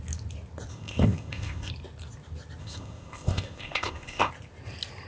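Yorkshire terrier chewing a dog treat: faint, scattered crunches, one a little under one and a half seconds in and a quick cluster of several about three and a half to four and a half seconds in.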